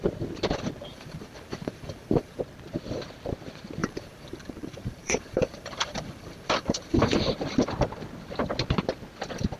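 Hand work on a car seat cushion: the fabric seat cover rustling as it is pulled and folded, with small clicks and taps of pliers and tie wire. One sharper click comes about five seconds in.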